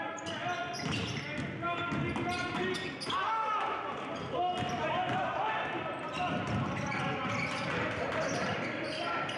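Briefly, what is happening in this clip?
Basketball game sounds in a large gym: a ball bouncing on the hardwood floor and short sharp knocks, under steady shouting and calling from players and benches.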